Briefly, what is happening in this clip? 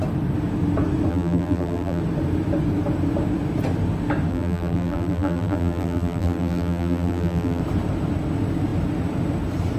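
Steady low hum and rattle of a bakery's conveyor oven and machinery, with scattered light clicks and knocks in the later part.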